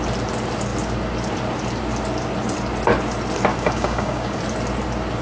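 Hot boiled butter, sugar and milk mixture bubbling quietly in a stainless saucepan as it settles just off the heat. A light click comes about three seconds in, with two smaller ones just after.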